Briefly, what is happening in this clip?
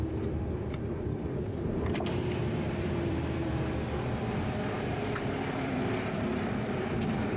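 Mercedes Actros truck's diesel engine heard from inside the cab as the truck pulls away and drives slowly.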